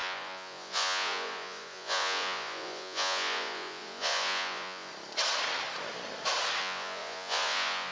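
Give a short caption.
Nickel Plate Road 765, a 2-8-4 Berkshire steam locomotive, working out of the yard with its train.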